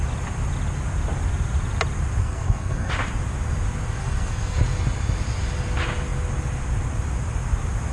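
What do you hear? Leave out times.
Steady low rumble of wind on the microphone.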